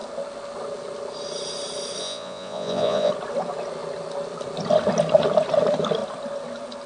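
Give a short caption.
A scuba diver breathing through an open-circuit regulator underwater: a hiss on each inhale.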